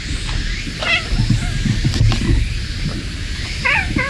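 Stray cats calling: a short warbling call about half a second in, then a long drawn-out meow starting near the end, with a sharp knock about halfway through.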